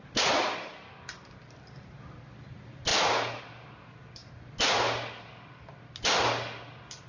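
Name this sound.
pistol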